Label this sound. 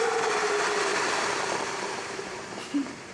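sizzling liquid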